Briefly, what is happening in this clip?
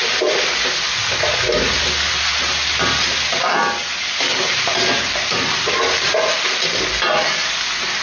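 Fresh squid with green chillies and shallots sizzling in hot oil in a metal wok, stirred with a spatula that scrapes and knocks against the pan.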